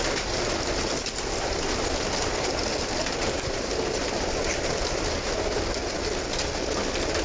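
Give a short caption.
A large flock of rock pigeons cooing together in a loft, a dense, steady chorus with no pauses. Scattered short flaps and clatters come from birds taking off and landing.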